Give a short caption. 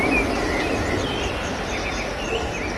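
Outdoor ambience: insects ticking fast and steadily and small birds chirping over a low steady noise.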